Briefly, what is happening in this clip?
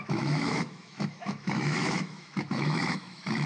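Straight-piped Ram diesel pickup free-revving hard.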